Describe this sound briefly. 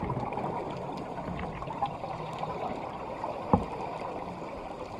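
Underwater sound through a camera housing: scuba breathing, with gurgling exhaled bubbles that swell and ebb, and a few sharp clicks.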